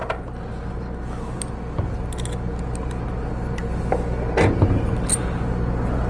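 Light metallic clicks and ticks of a hex key and small machine screws being worked loose from a mill's Z-axis column, with a slightly louder clatter about three-quarters of the way through. A steady low hum runs underneath.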